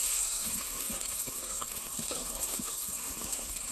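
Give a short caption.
Hiking boots crunching and scraping on loose shale scree in a steady run of downhill steps, with a steady low rumble underneath.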